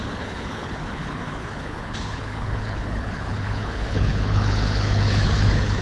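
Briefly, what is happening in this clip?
Street traffic: a steady hum of road noise.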